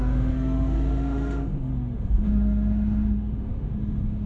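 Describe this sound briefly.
Exhaust of a BMW E46 330xi's straight-six, with a muffler delete and aftermarket headers, heard from inside the cabin while driving.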